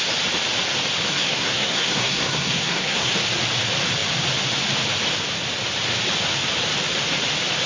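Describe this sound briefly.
Steady rush of flowing water, even and unbroken throughout.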